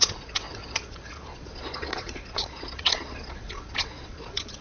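A person chewing a mouthful of food close to the microphone, with soft, irregular wet mouth clicks and smacks.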